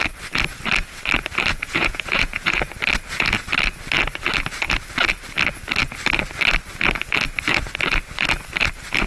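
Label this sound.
footsteps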